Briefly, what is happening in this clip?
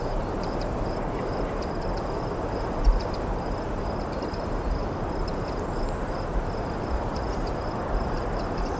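Crickets chirping steadily in a high, pulsing trill over the distant hum of traffic from the valley below, with wind buffeting the microphone in low rumbles.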